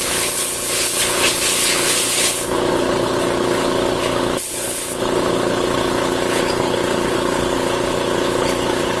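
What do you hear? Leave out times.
Compressed-air blowgun hissing as it blows dirt out of a car's A/C condenser and oil cooler, over a steady hum.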